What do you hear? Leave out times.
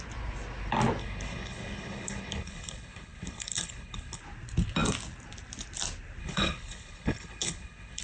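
Spatula folding butter into sticky bread dough in a glass bowl: irregular wet squishing, with sharp clicks and knocks as the spatula hits the glass.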